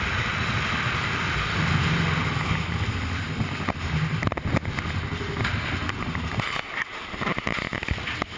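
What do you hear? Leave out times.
Big Thunder Mountain Railroad mine-train coaster cars running along the track, a steady rumble and rattle with scattered sharp clacks.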